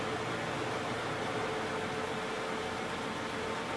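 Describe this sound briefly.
2010 Toyota Camry's 2GR-FE 3.5-litre V6 at 161,500 miles, idling steadily while it warms up after a cold start.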